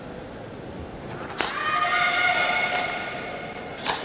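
A loud, drawn-out shout with a sharp start about one and a half seconds in, held for about two seconds and dying away slowly: a karateka calling out the name of his kata, Kanku Sho, before he begins.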